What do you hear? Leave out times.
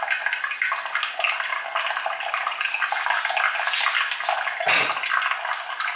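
Brewed coffee running in a thin stream from a Hario V60 pour-over dripper into a glass coffee server: a steady fine trickle and patter of liquid.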